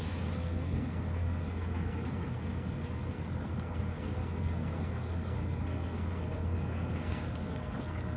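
A cat eating soft food from a bowl, with a few faint chewing clicks, over a steady low hum.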